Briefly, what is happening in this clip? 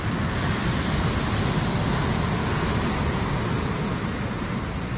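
Sea waves breaking and washing up a sand-and-pebble beach.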